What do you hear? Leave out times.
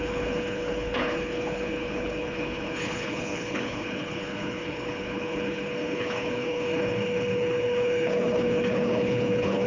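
Electric hydraulic power unit of a two-post car lift running with a steady hum while it raises a car, broken by a few sharp clacks along the way.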